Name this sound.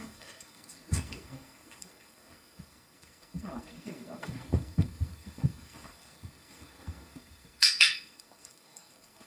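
dog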